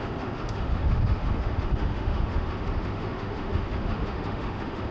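Steady low rumbling background noise with a few soft knocks about a second and two seconds in.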